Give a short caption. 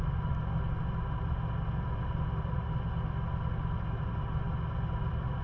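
Ford Bronco engine idling steadily, heard from inside the cabin while the truck sits still.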